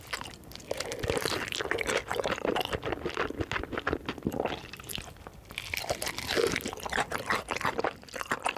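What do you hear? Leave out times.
Close-miked eating of spicy chicken: repeated crunching bites and chewing.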